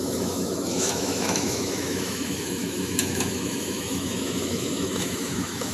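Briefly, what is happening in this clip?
Steady background hiss with a low hum, broken by a few faint clicks.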